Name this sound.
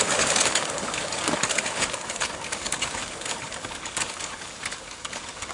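propeller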